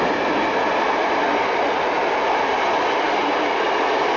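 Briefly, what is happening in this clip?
A passenger train hauled by an EU07 electric locomotive passing through a station without stopping.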